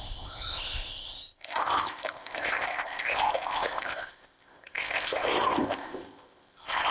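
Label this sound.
birds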